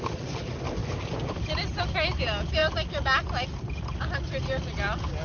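Horse-drawn buggy underway: hooves clip-clopping at a steady walk-to-trot pace over the low rumble of the wheels and carriage. Laughter breaks in about a second in and again near the end.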